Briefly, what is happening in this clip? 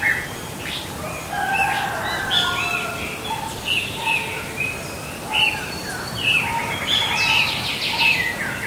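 Several songbirds singing and chirping at once, their short calls and trills overlapping.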